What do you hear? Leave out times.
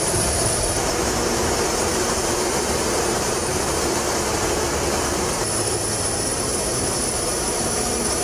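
Steady jet engine noise: a dense, even rush with a high, steady whine on top.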